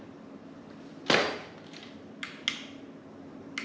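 Handheld spotlights being handled on a work table: a loud knock with a short ring about a second in, then several sharp clicks, including a light's power switch as another beam comes on. A low steady hum runs underneath.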